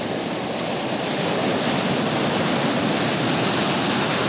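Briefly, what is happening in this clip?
Ocean surf washing up the beach.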